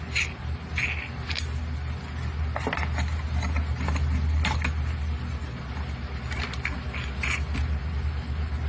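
Homemade wheel clamps being handled and fitted: scattered clicks, taps and short scrapes of threaded rods, metal washers and wooden wheels, over a steady low hum.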